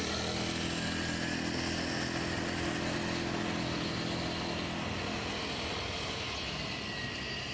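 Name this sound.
vehicle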